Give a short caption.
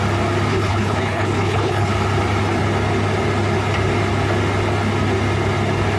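Induction hob running under a pot.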